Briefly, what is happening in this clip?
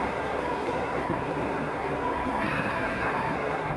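Diesel railcar's engine idling steadily while the train stands at the station platform.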